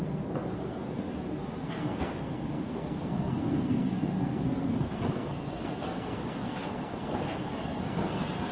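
Class 8F 2-8-0 steam locomotive running slowly toward the platform with a steady low rumble, its wheels giving a few scattered clicks over the rail joints.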